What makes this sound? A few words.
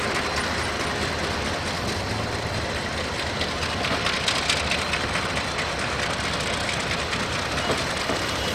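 freight train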